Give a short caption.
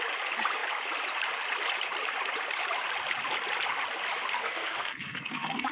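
Small, shallow stream running over stones: a steady rush of flowing water.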